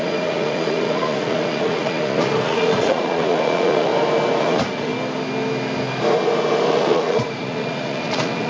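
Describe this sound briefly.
Upright vacuum cleaner running steadily with a constant motor hum, and a few short knocks as it is moved about.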